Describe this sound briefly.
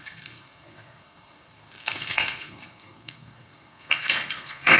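Hand tools and wires being handled on a wooden table: a few short clicks and scrapes.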